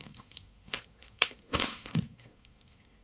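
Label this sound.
plastic bag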